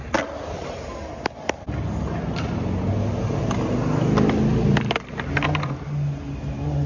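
Skateboard wheels rolling on a concrete bowl, a rumble that grows louder from about one and a half seconds in. Sharp clacks of the board striking the concrete cut through it, several in quick succession past the middle.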